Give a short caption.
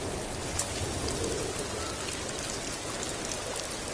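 Waterfall: a steady rush of falling water with a fine, rain-like patter of splashing drops.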